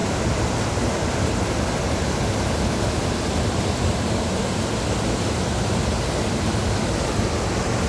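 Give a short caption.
Waterfall and cascading stream water rushing steadily, with no change in level.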